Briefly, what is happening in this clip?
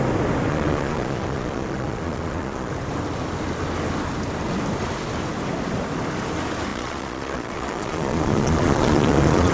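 Wind buffeting the microphone over choppy sea, with a small fishing boat's engine running as it motors into the harbour.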